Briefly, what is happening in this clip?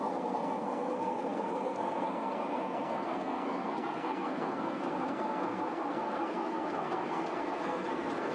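G scale model trains running on the track: a steady running noise of wheels and motors.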